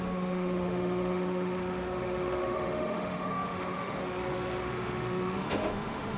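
A truck engine idling with a steady droning hum, with a few sharp clanks near the end.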